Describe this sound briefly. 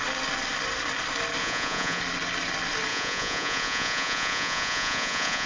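Pork, onion and chopped tomato sizzling steadily in a small pot.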